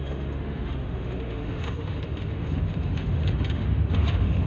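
Car engine and road noise heard from inside the cabin while driving: a steady low rumble that gets somewhat louder about three seconds in.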